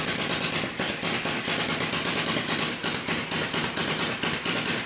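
Motorcycle-type engine mounted in a home-built ATV chassis, running at idle with a rapid, even beat of exhaust pulses, about eight a second.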